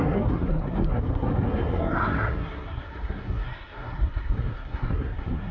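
Wind buffeting a GoPro's microphone while a mountain bike rolls fast along a dirt singletrack, with tyre and trail rumble underneath. The noise eases a little past the middle, and a brief high squeak sounds about one and a half seconds in.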